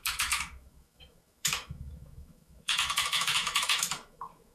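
Computer keyboard typing: a few keystrokes at the start, a single one a little later, then a quick run of keystrokes about three seconds in.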